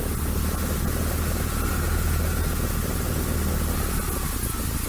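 Motorcycle engine running at low speed with rumble and wind noise on the rider's camera microphone. The low rumble is strongest in the middle and drops back near the end as the bike comes to a stop.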